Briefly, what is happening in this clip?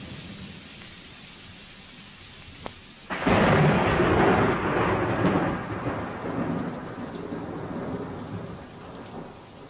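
A thunderstorm recording played from a vintage vinyl record: steady rain with several low rolls of thunder.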